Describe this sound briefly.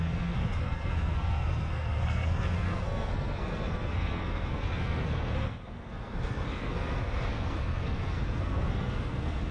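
Engine of a moving road vehicle running at a steady pace, with rushing wind and road noise.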